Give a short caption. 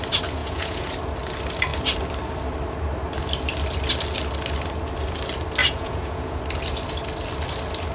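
Zebra finches bathing in a shallow birdbath: repeated short bursts of splashing water and fluttering wings, with runs of short chirping calls now and then. A steady low hum runs underneath.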